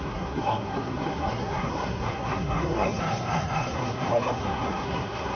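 Hong Kong Peak Tram funicular car running on its track, a steady rolling noise, with faint voices behind it.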